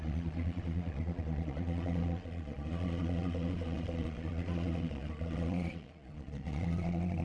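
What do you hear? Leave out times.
A classic car's engine idling steadily close by.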